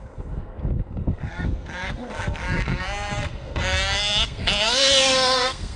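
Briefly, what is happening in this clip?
Engine of an HPI Baja 1/5-scale RC buggy, a 50cc BZM two-stroke, revving up and down as the car drives.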